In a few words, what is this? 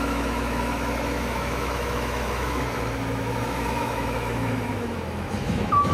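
telehandler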